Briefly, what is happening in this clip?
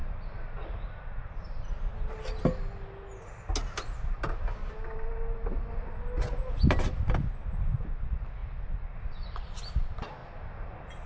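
Wind rumbling on the microphone, with scattered clicks and knocks as a pancake-mix box, egg carton, plastic milk jug and steel pot are picked up and set down on a plastic folding table. Short runs of high bird chirps come and go.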